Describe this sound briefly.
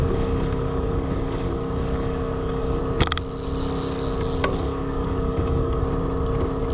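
Small outboard motor running at steady trolling speed, a constant hum, with water rushing along the hull of the inflatable boat.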